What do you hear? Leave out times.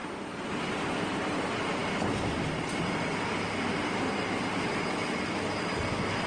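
Automatic band-saw log cutter for maxi toilet-tissue rolls running, a steady, loud mechanical noise.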